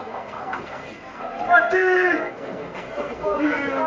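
People chattering, with one close voice loudest about halfway through and again near the end.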